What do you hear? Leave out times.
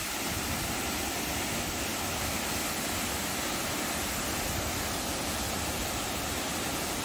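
Waterfall and the cascade below it pouring over rock: a steady, unbroken rush of falling water.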